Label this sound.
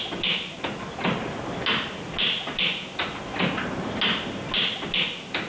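mechanism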